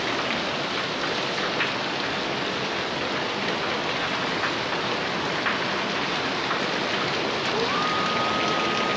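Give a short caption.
Heavy rain falling in a steady hiss, with a few faint clicks.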